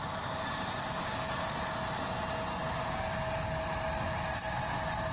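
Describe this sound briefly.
Airliner turbofan engines running with a steady whine over a broad rush of noise.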